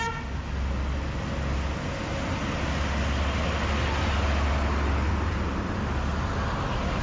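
Heavy diesel trucks passing close on a road: a low engine rumble with tyre noise that swells to its loudest about four seconds in as a Hino truck goes by, with a second dump truck coming up behind it.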